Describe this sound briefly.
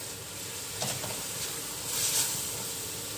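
A plastic spatula stirring a milky chicken-and-mushroom sauce in a metal wok, with a steady sizzle as the liquid heats toward a boil.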